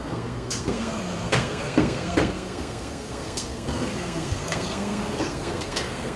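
Car assembly line noise: a steady machinery hum with a motor whine that dips and rises in pitch around the middle, and scattered sharp metallic clicks and knocks from tools and handling equipment.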